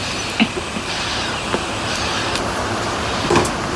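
A tobacco pipe being lit with a lighter: faint clicks and a soft hiss while the pipe is drawn on, with one sharper click near the end.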